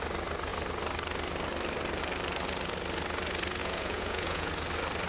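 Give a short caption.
Aircraft turbine engine running loud and steady: a thin high whine over a deep rumble.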